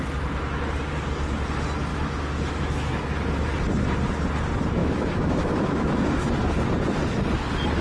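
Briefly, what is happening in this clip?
Big bulldozer's diesel engine working under load as it pushes stone.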